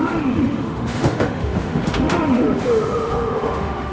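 Basketballs thudding against the backboard and rim of an NBA Hoops arcade basketball game, a couple of sharp knocks, over busy arcade noise of voices and gliding, falling tones.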